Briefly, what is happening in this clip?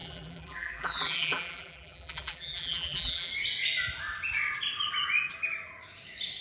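White-rumped shama singing a fast, varied run of whistled and chattering phrases, mixed with frequent short flutters and sharp taps as it hops about its cage.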